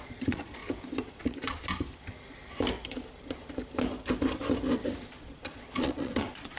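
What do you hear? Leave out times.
Cordless drill being reassembled by hand: irregular clicks, taps and knocks of hard plastic and metal parts as the gearbox is fitted into the plastic housing and the drill is handled on a wooden table.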